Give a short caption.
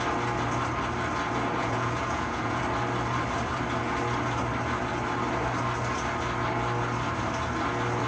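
Commercial stand mixer running steadily while mixing dough, its motor giving a constant low hum with no change in speed.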